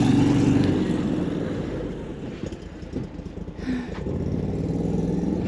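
Argo amphibious ATV's engine running, dropping away about halfway through and building up again toward the end.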